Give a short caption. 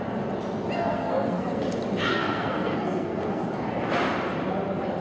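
Indistinct background chatter in a large hall.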